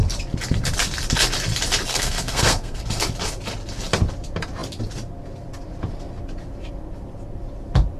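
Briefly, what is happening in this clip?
A stack of trading cards being flipped through by hand, cards sliding against one another with a swish and clicking as each one is moved to the back, plus a few sharper taps on the table.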